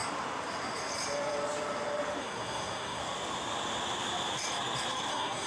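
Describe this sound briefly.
Manchester Metrolink Bombardier M5000 trams running past close by on street track, a coupled pair rolling slowly alongside. A steady rumble with high-pitched whining tones over it.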